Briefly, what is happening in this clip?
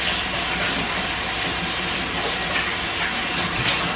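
Kitchen tap running steadily into the sink as hands are washed under the stream.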